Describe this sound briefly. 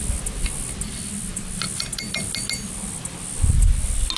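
Light clinks and clicks from handling a metal black-powder tin, a bottle-cap measure and a small signal cannon while loading it.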